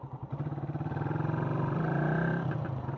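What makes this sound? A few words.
motorcycle engine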